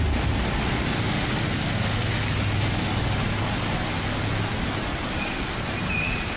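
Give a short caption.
Steady rain falling on a wet street.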